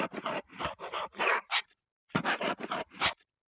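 Marker writing on a white surface: quick scratchy strokes in two runs with a short pause between, each run ending in a fast rising squeak.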